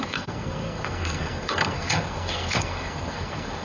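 About six short, sharp clicks and taps, irregularly spaced and some in close pairs, over a quiet background.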